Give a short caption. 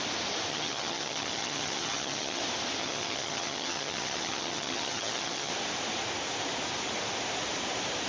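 Small mountain waterfall cascading over boulders into a rocky pool: a steady, loud rush and splash of falling water.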